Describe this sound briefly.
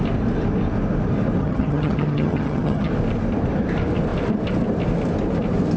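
Historic 1947 PCC streetcar running on its rails: a steady low running hum from the motors and gearing that drifts in pitch as the speed changes.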